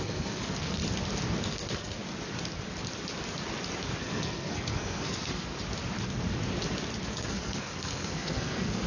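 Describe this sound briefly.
Steady rain falling in a thunderstorm, with many sharp drop hits close to the microphone.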